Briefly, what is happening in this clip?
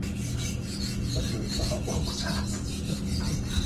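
Dull kitchen knife being sharpened on a wet sharpening stone: quick, repeated scraping strokes of the blade across the stone.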